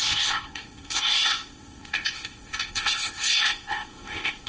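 Small metal parts clinking and rattling in several short bursts, loudest about one and a half seconds in: eccentric spacers and shims being picked up and slid onto the bolts of a CNC gantry plate.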